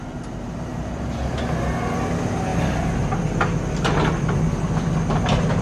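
Kubota compact track loader's diesel engine running and its tracks rattling as it drives closer, growing louder, with sharp metallic clanks and rattles in the second half.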